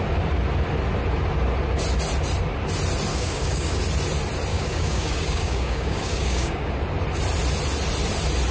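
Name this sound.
spray gun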